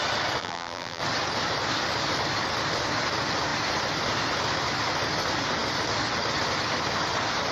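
Train 18 (Vande Bharat Express) coaches rushing past: a steady, loud noise of wheels on rails and rushing air.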